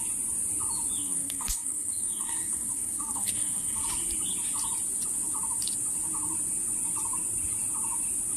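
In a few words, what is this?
insects and bird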